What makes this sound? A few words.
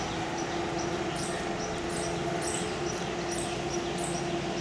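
dove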